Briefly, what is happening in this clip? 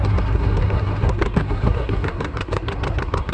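Tandem tractor's engines running steadily, with a fast, even firing pulse.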